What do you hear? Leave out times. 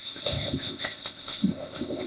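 Hands and a wooden rolling pin working a flour-dusted paratha on a wooden rolling board: soft rubbing and scattered light clicks, over a steady hiss.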